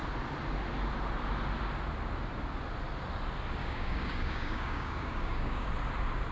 Sec., Wenxing Rd., Zhubei City - Walking on the road
Walking on the road, Traffic sound, sound of the birds
7 May 2017, 15:34